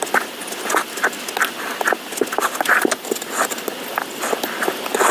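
Craft knife blade cutting through a paper stencil sheet on a cutting mat: a string of irregular small ticks and scratchy clicks as short cuts are made, with a louder scrape near the end.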